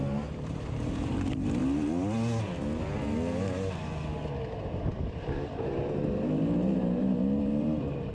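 Dirt bike engine revving up and down again and again, its pitch rising and falling several times as the throttle is worked and eased off.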